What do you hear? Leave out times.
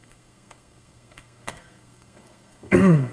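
Scattered faint clicks of a computer mouse and keyboard while a photo is being edited, over a steady low hum.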